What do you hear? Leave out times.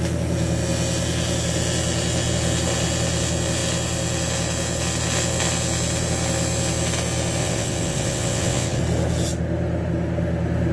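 AC TIG welding arc buzzing steadily on a cracked aluminium engine block, a constant low hum with a hiss on top.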